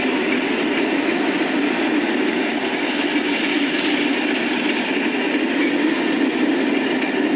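Train running along the track: a steady, unbroken noise with no clear beat.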